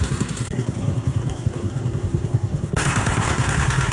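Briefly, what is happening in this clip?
Engine-driven water pump running steadily, its engine pulsing evenly.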